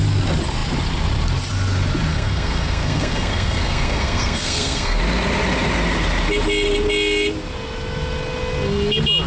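Vehicle engine running in stopped traffic, heard from inside the cab, with a short hiss about halfway through. Car horns honk near the end: a two-note horn for about a second, then a single higher horn note held for about a second and a half.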